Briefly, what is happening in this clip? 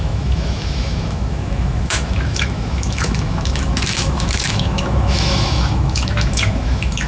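Mouth sounds of a person sucking and biting on a hard lollipop ring candy.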